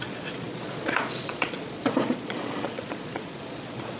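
A few faint, scattered clicks and small ticks from hands squeezing lime wedges over raw oysters and handling the oyster shells, the clearest about a second in and about two seconds in.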